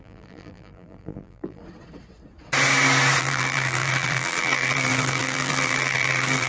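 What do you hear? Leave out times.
DeWalt XR cordless drill boring holes in walnut panels for screw-in nuts, run in bursts.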